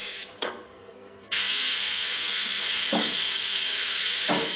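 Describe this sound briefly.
Two bursts of loud, steady hiss that start and stop abruptly.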